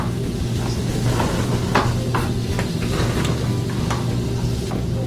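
Chef's knife slicing green chilies on a plastic cutting board, the blade tapping the board at irregular intervals about eight times, over a steady sizzle of pork belly grilling.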